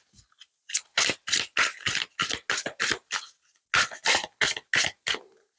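Deck of oracle cards being shuffled by hand: a run of short strokes, about three a second, broken by two brief pauses.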